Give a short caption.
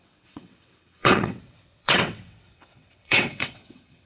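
Firewood being chopped for a cooking fire: about eight sharp, irregularly spaced blows, each ringing briefly.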